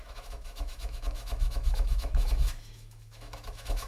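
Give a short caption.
Wooden moulding on a model ship's hull being rubbed down by hand with an abrasive stick in quick back-and-forth strokes, with a couple of short pauses. A low rumble from the hull being handled runs underneath.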